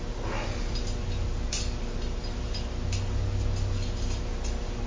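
Scattered small metallic clicks and ticks, the sharpest about two seconds in and another about three seconds in, as a valve spring is worked into a Stihl backpack blower's cylinder head by hand.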